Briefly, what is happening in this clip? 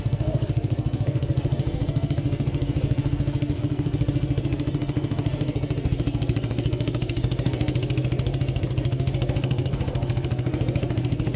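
Yamaha R15 V3's single-cylinder engine idling steadily through an aftermarket Yamaha Daytona full-system exhaust. It has a throaty exhaust note at an even, unchanging pitch.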